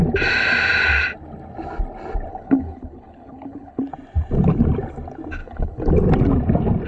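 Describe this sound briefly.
Scuba diver breathing through a regulator underwater.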